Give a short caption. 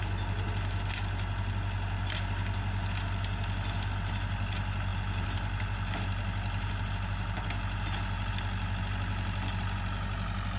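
Compact cab tractor's diesel engine running steadily under load as it drives through scrub with a rear-mounted mulcher, a low, even drone.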